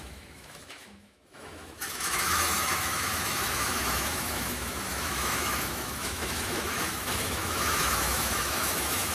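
Wood pellets pouring from a sack into the top hopper of a Solzaima pellet boiler: a steady hiss that starts abruptly about two seconds in and holds evenly.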